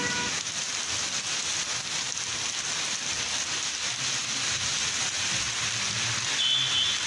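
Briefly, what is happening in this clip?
Heavy rain pouring steadily on a street, a dense even hiss, with a few brief tones from the street.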